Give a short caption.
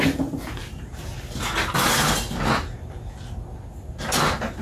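Workshop handling noises: three short bumps and scrapes.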